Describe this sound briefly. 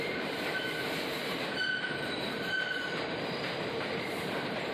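New York City subway train running past the station platform: a steady rumble and rattle of steel wheels on the rails.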